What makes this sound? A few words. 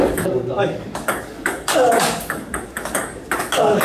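table tennis ball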